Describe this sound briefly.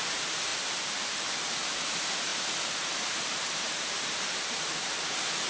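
Waterfalls pouring into plunge pools: a steady rush of falling water.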